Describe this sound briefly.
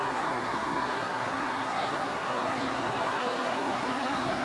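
Steady city street traffic with scattered bird chirps.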